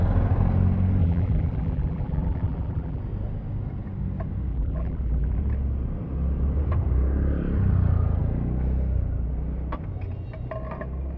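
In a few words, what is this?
engine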